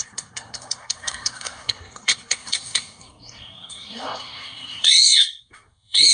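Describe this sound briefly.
Indian ringneck (rose-ringed) parakeet calling in its cage.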